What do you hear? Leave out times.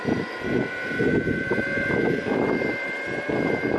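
Evolve carbon electric skateboard riding along asphalt: a steady high whine from its electric drive over the rumble of the wheels and wind buffeting the microphone.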